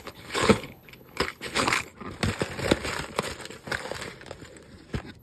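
A paper envelope crinkling and rustling as it is handled, with the small plastic and metal roof-lining pins inside rattling. The run of quick clicks and rustles stops about four and a half seconds in.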